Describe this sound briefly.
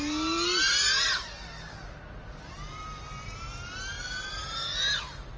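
FPV quadcopter's motors and propellers whining, the pitch rising and falling with the throttle.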